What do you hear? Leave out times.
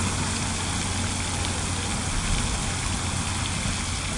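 Steady outdoor background noise with a constant low rumble and an even hiss, and no distinct events.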